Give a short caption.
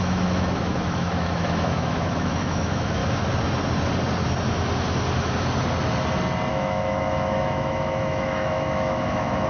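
Bruce SGV-60 hydraulic vibratory pile hammer running as it drives a steel sheet pile: a loud, steady mechanical drone.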